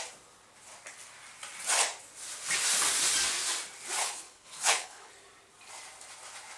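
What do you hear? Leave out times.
Texturing comb scraping through wet artex texture compound on a wall: a run of short rasping strokes.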